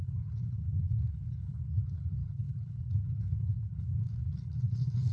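A bald eagle lands at the nest right beside the camera about five seconds in: a short flurry of wingbeats and rustling sticks with a few sharp knocks. Under it runs a steady low rumble from the nest-cam microphone.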